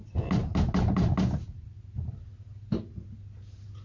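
Plastic stick blender head knocked against the rim of a plastic jug of soap batter, about five quick knocks in a row to shake the batter off, followed by a single sharper knock about a second and a half later.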